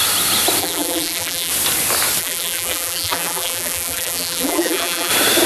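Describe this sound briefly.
Birds cooing at intervals.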